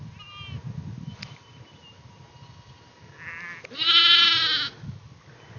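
Sheep bleating: a faint, higher call near the start, then one loud, wavering bleat about four seconds in that lasts just under a second.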